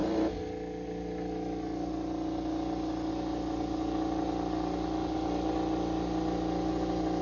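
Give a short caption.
KTM RC16 MotoGP bike's V4 race engine warming up on its stand.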